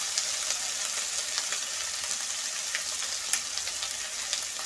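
Garlic and ginger paste frying with onions and tomato in mustard oil in a kadai over low-to-medium heat: a steady sizzle with many small crackles.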